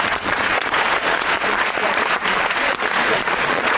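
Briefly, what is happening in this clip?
Audience applauding: dense, steady clapping that carries on without a break.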